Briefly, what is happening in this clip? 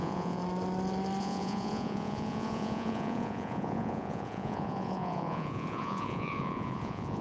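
Suzuki Swift rally car's engine revving up and falling back again and again as it is driven hard through a coned tarmac course, with tyres squealing now and then in the turns.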